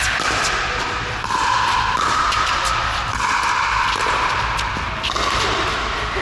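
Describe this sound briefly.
Pickleball paddles striking a hard plastic pickleball during a rally.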